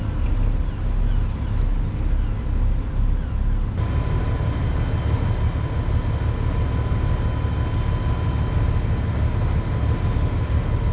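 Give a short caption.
Steady low rumble of a berthed car ferry's diesel engines and machinery.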